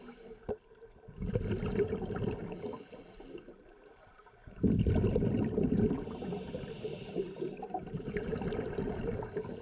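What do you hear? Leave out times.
Scuba diver breathing through a regulator, heard underwater: a hissing inhale alternates with a loud burst of exhaled bubbles, over several slow breaths.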